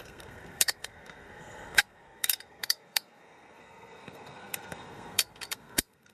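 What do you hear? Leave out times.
Ratchet wrench clicking in short, irregular runs as it tightens the bolts on a metal antenna-mast roof mount, over a steady background rush.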